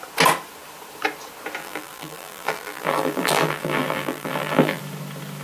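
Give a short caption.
A 1970 Dansette record player's autochanger cycling: scattered clicks and clunks as the single drops onto the turntable and the tonearm swings over and sets down.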